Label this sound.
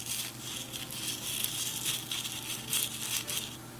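scissors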